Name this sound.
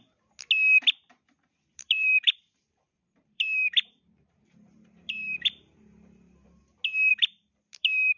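songbird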